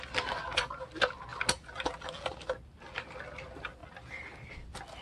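Light, irregular clicks and rustles of punched paper pages being worked onto the loops of binding wire. The clicks come thick in the first three seconds and thin out after.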